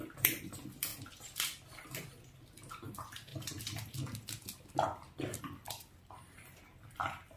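Dogs eating raw duck: faint wet chewing and lip-smacking with irregular sharp clicks.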